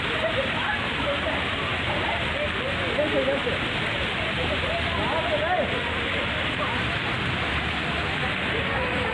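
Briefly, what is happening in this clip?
Fountain water falling steadily from the rims of its tiered bowls and from elephant-trunk spouts, splashing into the basin pool below in an unbroken rush.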